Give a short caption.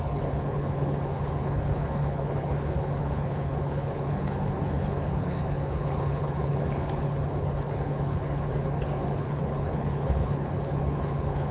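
Steady low mechanical hum filling the room.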